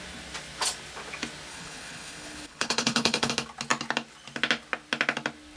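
Rapid run of sharp, dry clicks and taps, about ten a second in uneven groups, as small wooden parts are handled and fitted together. A single click about a second in comes before it.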